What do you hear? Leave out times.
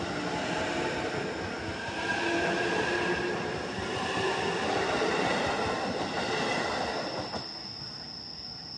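Joban Line commuter electric train pulling out of the station and passing close by over the level crossing.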